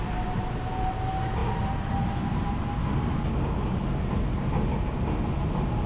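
MRT Yellow Line monorail train running along its elevated concrete guideway, heard from inside the car: a steady low rumble with a thin whine held above it.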